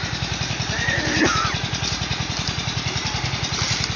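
A small engine running steadily with a low, even pulse. A short gliding call sounds once, about one and a half seconds in.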